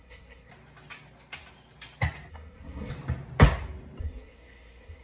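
A silicone spatula stirring yeast and sugar into warm water in a glass measuring cup, making scattered light knocks and taps against the glass. One knock a little past halfway is sharper than the rest.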